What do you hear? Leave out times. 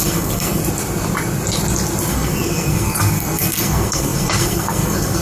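Silicone spatula stirring raw chicken strips in a wet egg-and-cornflour marinade: faint squelching with scattered light clicks of the spatula against the bowl.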